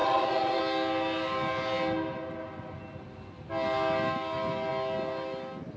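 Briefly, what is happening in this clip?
Union Pacific 6655, a diesel locomotive, sounding its multi-chime air horn for a grade crossing. It gives a series of long blasts with a short one among them, in the long-long-short-long crossing pattern, over the low rumble of the passing train.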